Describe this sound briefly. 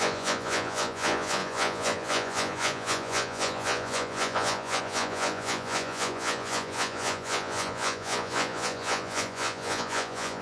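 Hand-milking of a cow.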